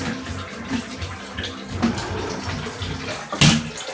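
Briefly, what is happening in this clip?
Water sloshing and trickling in a small tiled shower room.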